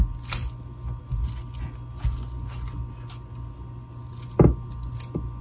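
Plastic wrap crinkling faintly as hands press and pat it down over a soft chocolate mixture in a baking pan, with one louder short thump about four and a half seconds in.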